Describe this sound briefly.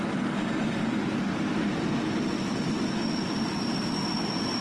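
Rhaetian Railway metre-gauge train, hauled by a Ge 6/6 II electric locomotive, rolling into a station close past.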